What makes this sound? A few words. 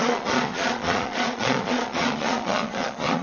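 dog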